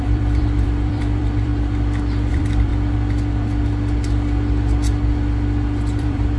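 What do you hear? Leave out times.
A steady low electrical hum, with occasional faint light ticks as a soldering iron and copper desoldering wick work solder out of a circuit board's through-holes.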